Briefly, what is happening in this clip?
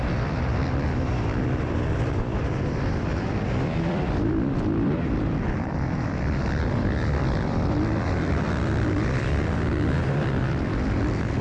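Racing enduro motorcycle engine heard from a camera mounted on the bike, revving hard and dropping again and again as the rider works the throttle and gears.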